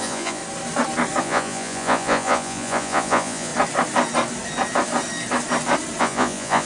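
Chinese cleaver chopping vegetables on a wooden cutting board. It comes as quick runs of sharp strikes, about four a second, starting about a second in.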